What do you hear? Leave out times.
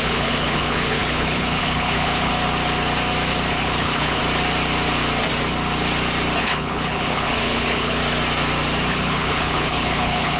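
Firewood processor's engine running steadily at a constant pitch as wood is split, with a few short wooden knocks and clatters scattered through.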